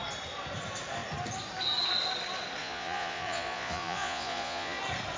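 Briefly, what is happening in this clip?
Volleyball play in a large gym hall: the ball being struck and bouncing, sneakers squeaking briefly again and again on the hardwood court, and players calling out, all echoing in the hall.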